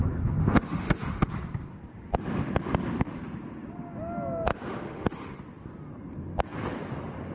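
Consumer firework cake going off close by: sharp bangs and cracks at irregular intervals as shots fire from the tubes and burst overhead, starting about half a second in after a steady low rumble.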